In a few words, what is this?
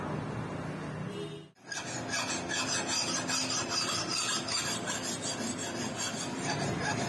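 hatchet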